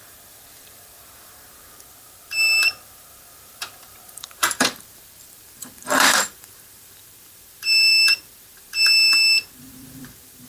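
Electric unicycle's buzzer beeping: one beep about two and a half seconds in, then two more close together near the end as it switches on and responds again after having stopped working. Sharp knocks from handling come in between, the loudest about six seconds in.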